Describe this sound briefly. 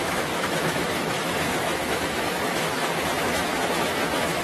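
A steady, even hiss with a few faint ticks scattered through it.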